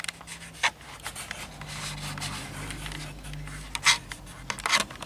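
Handling noise on a work table: rubbing and rustling with several sharp clicks, the loudest about four and five seconds in, over a low hum from about two to four seconds in.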